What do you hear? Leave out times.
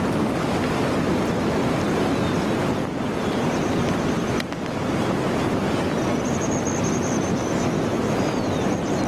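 Steady loud rush of the Cañete River, fast shallow water running over stones, with two brief dips where the sound cuts.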